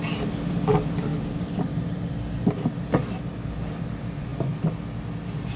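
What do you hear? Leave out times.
A steady low mechanical hum, with scattered short clicks and knocks at irregular moments.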